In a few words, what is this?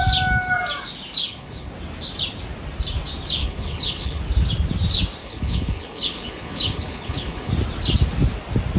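rooster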